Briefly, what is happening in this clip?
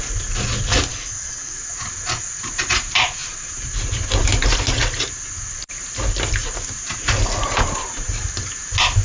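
Kitchen knife scraping scales off a whole tilapia on a stainless steel sink drainboard: irregular rasping scrapes and sharp clicks, over a low rumble.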